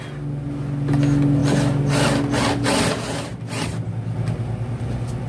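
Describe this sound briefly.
Cordless drill boring holes through an OSB board in several short runs, the bit grinding through the wood strands. These are starting holes for a jigsaw blade.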